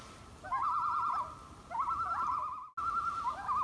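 A bird's quavering call repeated about once a second: each call is a short upward swoop into a fast-wavering tone, with a brief gap about three seconds in.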